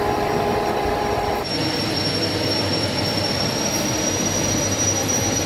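Steady machinery noise inside a hydropower station: a hum with several held tones, which changes abruptly about two seconds in to a wide rushing noise with a thin high-pitched whine.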